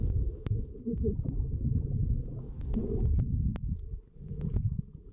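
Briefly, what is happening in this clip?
Muffled underwater sound picked up by a submerged camera: an uneven low rumble of water moving against the housing, with a few sharp clicks scattered through it.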